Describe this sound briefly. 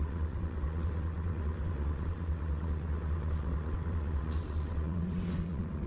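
EMD SD70ACe diesel-electric locomotive's 16-cylinder 710 engine running with a steady low drone.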